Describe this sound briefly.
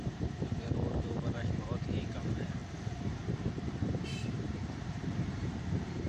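Steady engine and road noise of a small motor vehicle, heard from aboard as it drives along the street.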